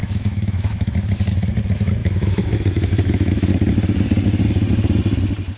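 Pit bike's small single-cylinder engine running steadily, its pitch holding level, then cutting off abruptly near the end.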